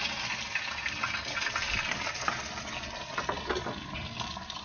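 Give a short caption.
Eggs frying in a small pan: a steady sizzle broken by sharp clicks and taps of eggshells and utensils against the pan.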